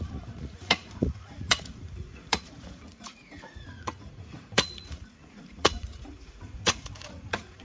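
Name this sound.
knocking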